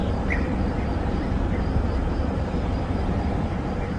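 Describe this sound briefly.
Outdoor night ambience with scattered short high chirps from insects and birds.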